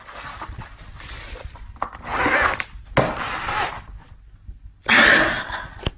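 Cardboard box scraping and rustling on a wooden floor as a cat scrambles about inside it. The sound comes in irregular scratchy bursts with a few sharp knocks, the loudest burst about five seconds in.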